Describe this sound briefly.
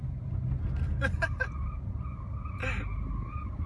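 Smart car driving, its engine and road noise heard inside the small cabin as a steady low rumble.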